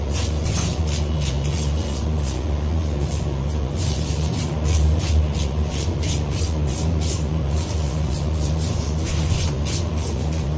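Electric hair clipper running with a steady low buzz, with many short rustling strokes as it is worked over the back of the head.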